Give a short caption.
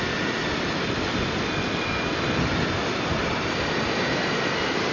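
Daiwa Tanacom electric fishing reel's motor running steadily with a thin whine as it winds in line with a fish on, over wind and surf noise.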